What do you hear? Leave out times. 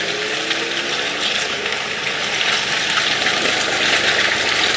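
Off-road 4x4 engines running and revving as the vehicles climb a muddy track, over a steady hiss.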